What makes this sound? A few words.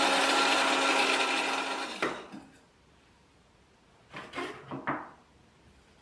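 espresso machine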